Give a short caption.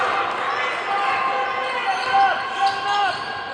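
Live sound of an indoor high-school basketball game in a gym: spectators' voices and shouts, with a basketball bouncing on the hardwood floor. The sound changes abruptly several times where game clips are cut together.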